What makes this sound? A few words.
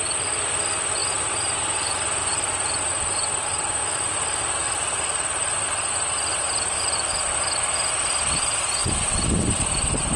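insects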